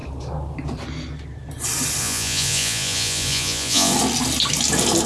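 Tap water running into a sink, starting suddenly about one and a half seconds in, splashing more heavily for the last second or so, then shutting off just before the end.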